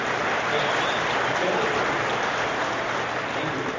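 Large audience applauding, a dense, steady clatter of many hands clapping.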